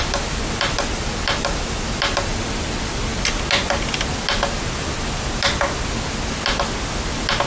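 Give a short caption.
Plastic navigation buttons on a Jumper T8SG V2 Plus radio transmitter clicking under the thumbs as its menus are paged through. The clicks come irregularly, some in quick pairs, with short pauses between runs.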